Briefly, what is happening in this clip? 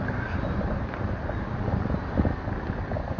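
Outdoor street noise: an uneven low rumble of wind buffeting the phone's microphone, mixed with traffic.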